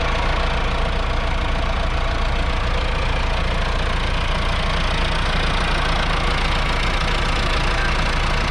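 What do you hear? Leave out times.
Massey Ferguson 4235 tractor's 4.2-litre four-cylinder diesel engine idling steadily, standing still.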